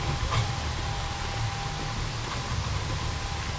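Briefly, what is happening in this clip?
Low, fluctuating rumble of wind on the microphone outdoors.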